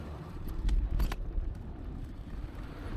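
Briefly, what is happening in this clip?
Riding noise from a bakfiets cargo bike: a steady low rumble of wind on the microphone and tyres on pavement.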